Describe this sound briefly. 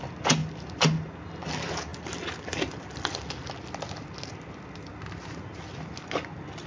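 Thick blue slime full of foam beads being poked and stretched by hand.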